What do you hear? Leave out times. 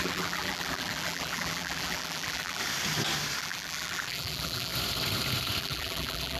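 Water gushing and splashing onto asphalt from the rear spray pipes of a trailer water tanker with a centrifugal pump, over a steady low running hum.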